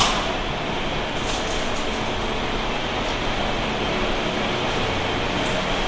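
Steady machine noise in a shop: an even, loud rumble with a low hum running throughout, with a couple of faint clicks.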